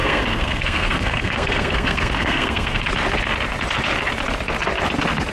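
Mountain bike ridden fast down a trail: wind rushing over the rider's camera microphone, with the tyres and bike rattling and knocking in many quick clicks over the rough ground.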